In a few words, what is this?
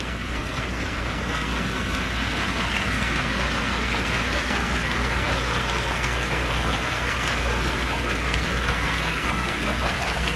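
model train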